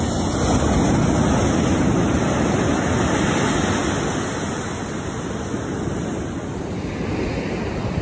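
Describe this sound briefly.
Ocean surf breaking and washing up onto the sand as a steady rush.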